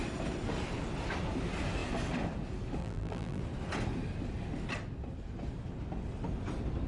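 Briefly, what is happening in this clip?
Loaded iron-ore freight wagons rolling past, their wheels clacking and knocking over the rail joints with a dozen or so sharp, separate knocks.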